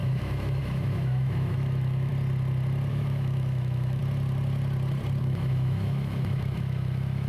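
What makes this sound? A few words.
motorcycle engine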